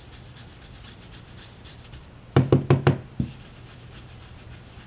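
Round blending brush dabbing and rubbing ink through a stencil onto paper, a faint soft brushing, with a quick run of about five sharp knocks about halfway through.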